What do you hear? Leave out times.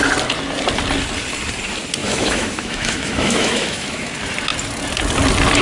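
Mountain bike rolling along a dirt trail: a steady rush of tyre and riding noise with the bike rattling over bumps.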